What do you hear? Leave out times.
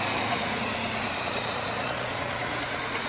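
Engines of WWII military vehicles, an army box-bodied truck and a halftrack, running steadily at low speed as they pass close by in a slow procession, with an even low hum.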